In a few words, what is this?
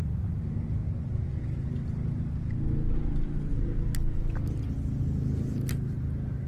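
wind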